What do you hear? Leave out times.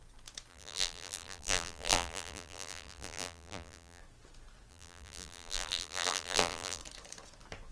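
Foil trading-card packs being torn open by hand.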